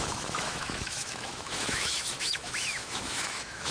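Water splashing and dripping as a hooked F1 carp is drawn into a landing net and lifted out, with a louder splash or knock near the end.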